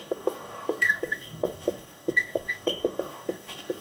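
A marker writing on a whiteboard: a quick run of light taps and strokes, with a few brief high squeaks as the pen drags across the board.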